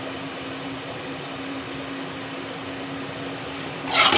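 Steady mechanical hum with a low hiss in the kitchen background. About four seconds in, a metal spatula starts scraping through thick masala paste in an iron kadhai in loud rasping strokes.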